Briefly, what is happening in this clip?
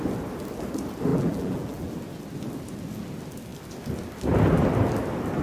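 Ocean surf breaking on a beach.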